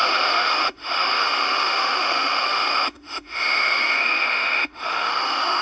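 Galaxy DX-939F CB radio's receiver static hissing from its speaker, cutting out briefly four times as the channel selector is stepped down from channel 20 to 15. A faint steady whistle sits in the hiss for about a second in the middle.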